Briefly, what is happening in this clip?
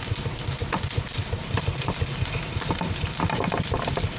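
Small guillotine-frame model steam engine running on steam: a quiet, steady, fast running beat with irregular light ticks and crackling pops throughout, a few louder pops standing out.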